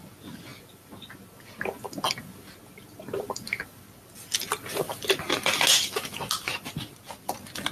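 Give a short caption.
A plastic water bottle being handled and drunk from: scattered clicks and crinkles of the plastic.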